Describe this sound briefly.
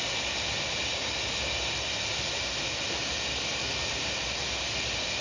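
Glass furnace running with a steady rushing roar and a low rumble beneath, even in level throughout.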